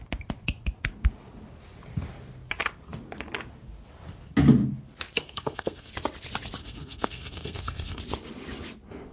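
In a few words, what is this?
hands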